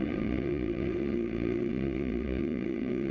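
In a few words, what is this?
jet boat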